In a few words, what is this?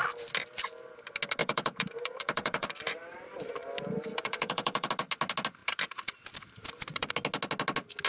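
drill-driver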